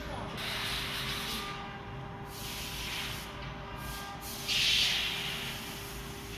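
Bursts of hissing noise come and go several times over a steady hum; the strongest burst is about four and a half seconds in.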